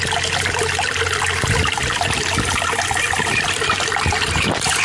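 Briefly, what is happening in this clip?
Small shallow brook trickling and babbling steadily over stones and through grass, with a couple of brief sharp clicks.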